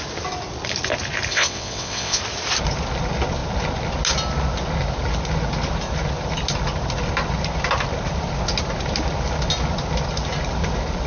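Wood fire burning in a wood-burning tent stove: scattered crackles and pops, with one loud sharp snap about four seconds in. A steady low rumble of the burning fire comes in about two and a half seconds in.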